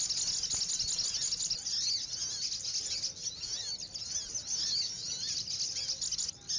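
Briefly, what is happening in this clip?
Olive-backed sunbirds (sogok ontong) calling in a busy bird-lure recording: a dense, unbroken chorus of rapid, high-pitched chirps and trills from many birds at once, played to draw wild sunbirds in.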